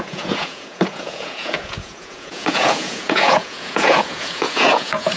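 Wooden stirring stick knocking and scraping against an aluminium pot as stiff porridge is worked and scooped out: a few sharp knocks at first, then quicker, louder knocks and short scrapes from about two and a half seconds in.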